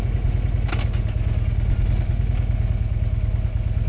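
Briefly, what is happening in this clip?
Harley-Davidson touring motorcycle's V-twin engine running at road speed, heard from the rider's seat.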